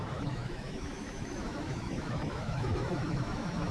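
Driving-game truck engine sound: a steady, noisy drone with a thin high whine that dips and rises a little in pitch.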